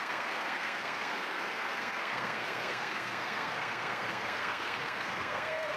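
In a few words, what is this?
audience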